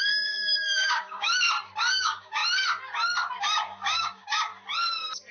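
A woman wailing in grief: one long high cry, then about ten short, high, rising-and-falling sobbing cries in quick succession that stop shortly before the end.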